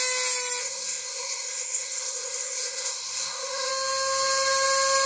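Small rotary tool with an abrasive cut-off wheel running with a steady high whine. About two and a half seconds in, a grinding hiss comes in as the wheel cuts a piece off an arrow shaft, and the motor's pitch dips briefly under the load, then rises again.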